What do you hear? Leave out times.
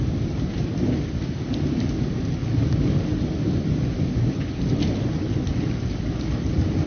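Thunderstorm.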